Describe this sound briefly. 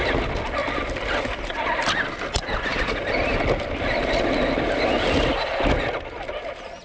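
Traxxas Rustler 4x4 RC truck driving hard over gravel and dry leaves, heard from on board: electric motor and gear whine rising and falling with the throttle, over tyres crunching and scraping.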